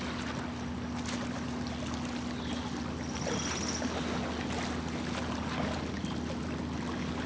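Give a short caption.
Motorboat under way: a steady motor hum under water rushing and splashing along the hull.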